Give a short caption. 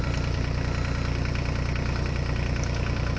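A vehicle engine idling and revving.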